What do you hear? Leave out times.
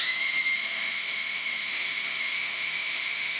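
An electric mini food chopper grinding cilantro leaves in oil: after a short click.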